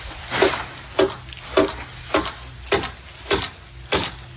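Hammer blows on the wooden pole frame of a tiki hut roof: about eight sharp knocks at an even pace, a little under two a second, starting about half a second in. A steady low hum runs underneath.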